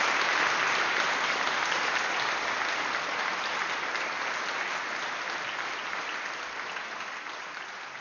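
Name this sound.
applause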